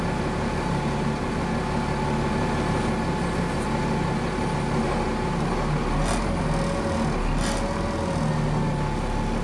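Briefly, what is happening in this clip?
Cummins ISCe diesel engine and Voith D851.3E automatic gearbox of a Transbus Trident double-decker bus on the move, heard from inside on the upper deck. The engine note rises and falls several times as the bus accelerates and the gearbox changes gear.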